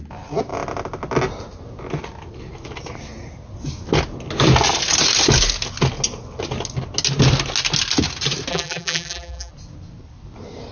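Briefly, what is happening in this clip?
Plastic trim clips of a 2017 Audi S3 8V rear door panel clicking and snapping as a plastic pry tool works the panel loose, a scattered run of sharp clicks and knocks.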